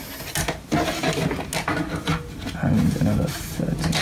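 A few light knocks and rubbing sounds as a sleeved power-supply cable and a plastic ruler are handled on a wooden desk, with a low vocal murmur about three seconds in.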